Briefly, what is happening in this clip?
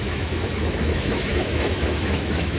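Loaded tank cars of a freight train rolling past close by: a steady rumble of steel wheels with clickety-clack over the rail joints and scattered sharp high clicks and squeaks from the wheels and couplers.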